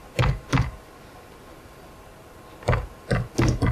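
Computer keyboard keys tapped one at a time: two taps within the first second, a pause, then a quick run of taps near the end.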